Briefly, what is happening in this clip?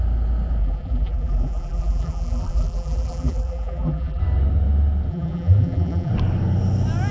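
Parasail boat's engine running under load, its hum stepping up in pitch several times as the boat speeds up and the riders lift off the deck.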